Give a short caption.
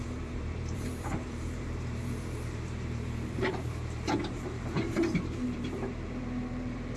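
JCB backhoe loader's diesel engine running steadily while it works, with sharp knocks and clanks now and then.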